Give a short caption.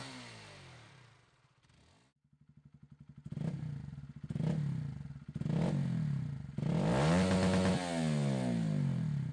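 Honda CBR125R's 125 cc single-cylinder engine revved at standstill in repeated throttle blips, each rising and falling in pitch. About four softer blips come first.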